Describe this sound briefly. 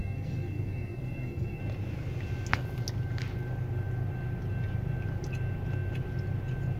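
Steady low rumble of a Bombardier ALP-45DP commuter locomotive's diesel engine running at the crossing, heard through the closed car.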